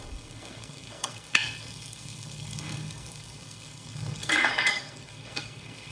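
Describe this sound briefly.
Butter and a bread slice sizzling gently in a hot nonstick frying pan.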